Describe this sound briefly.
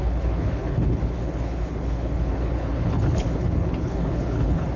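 Car cabin noise while driving: a steady low rumble of engine and tyres on the road.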